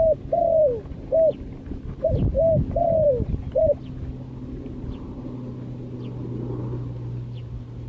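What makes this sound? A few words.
dove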